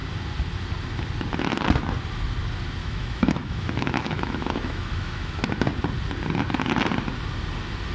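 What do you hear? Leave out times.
Fireworks display.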